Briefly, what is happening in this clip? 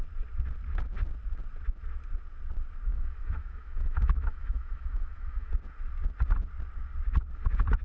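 Mountain bike descending a rocky dirt trail: a continuous low rumble of wind buffeting the microphone, with frequent clatters and knocks as the bike rolls over rocks and ruts.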